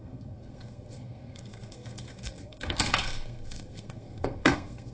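Thin clear plastic coin bag crinkling as a one-ounce silver coin is pulled out of it. The crinkling swells into a loud burst about three seconds in, and a sharp crackle follows near the end.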